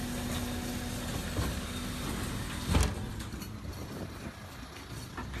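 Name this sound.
garbage truck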